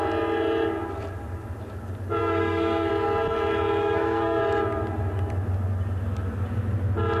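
Air horn of a Norfolk Southern EMD F-unit diesel locomotive on an approaching train: a blast that ends about a second in, a long blast from about two seconds in to five, and another starting near the end, over the train's steady low rumble.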